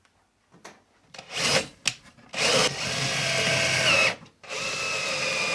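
Cordless drill-driver driving screws through a small metal ball-stud bracket into a wooden cabinet side. It gives a short blip about one and a half seconds in, then two steady runs of about two seconds each with a brief stop between them.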